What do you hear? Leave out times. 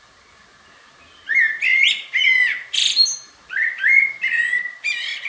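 Male Eurasian blackbird singing.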